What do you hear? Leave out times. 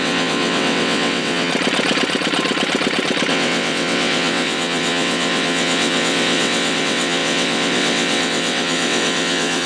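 Wolseley WD8 air-cooled single-cylinder stationary engine running steadily at a slow even beat, revived after its points and plug were cleaned.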